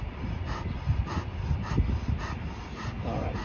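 Saint Bernard panting, short breaths about three a second.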